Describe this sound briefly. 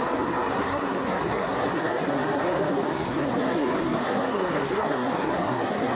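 Freight train of high-sided open wagons rolling past at speed: a steady, loud noise of steel wheels on rail that holds at one level as the wagons go by.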